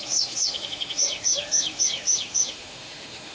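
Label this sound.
songbird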